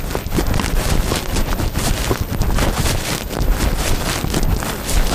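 Footsteps of the camera wearer walking on grass, heard close up as irregular soft knocks with rustling of clothing and gear, over a steady low rumble on the microphone.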